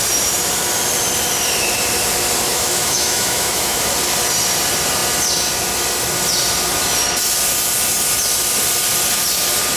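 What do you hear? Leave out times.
Workshop machinery noise.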